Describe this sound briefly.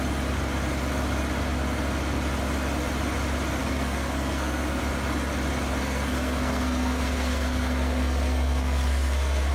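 Diesel engine of a Caterpillar crawler excavator running steadily while it digs and loads soil, swelling in level a few times as the hydraulics take load on the dig-and-swing cycles.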